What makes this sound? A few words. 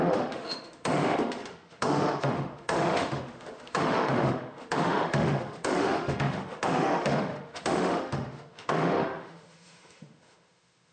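hammer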